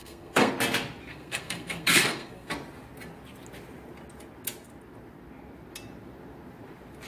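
Metal clatter and knocks as a perforated metal autoclave tray is handled and set down and the autoclave door is worked, a cluster of sounds over about two seconds early on. Then a couple of light, sharp clicks as tweezers touch the tray and the glass ampoules.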